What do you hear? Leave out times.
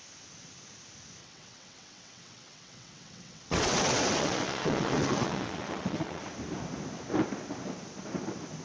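Heavy rain pouring steadily in a thunderstorm, with two claps of thunder.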